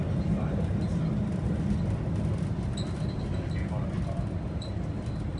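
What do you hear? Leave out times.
Older MBTA Red Line subway car running through a tunnel: a loud, steady rumble of wheels on rails and car noise.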